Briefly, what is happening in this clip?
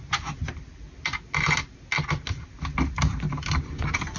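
Hands fitting a 2.5-inch SSD into a metal drive caddy.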